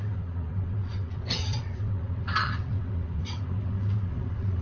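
A steady low hum with three brief light knocks about a second apart, the first about one and a half seconds in.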